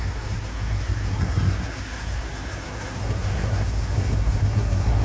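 Chevrolet 350 V8 with headers and Flowmaster mufflers idling, a steady low rumble.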